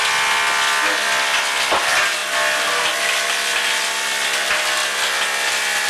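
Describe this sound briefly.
Industrial wood planing machine running steadily as timber beams are fed through it, its cutter heads shaving the wood, with a few sharp knocks.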